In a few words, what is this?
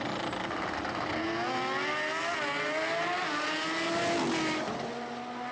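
drag car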